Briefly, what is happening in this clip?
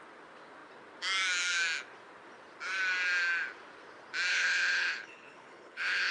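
Forest raven (Corvus tasmanicus) calling.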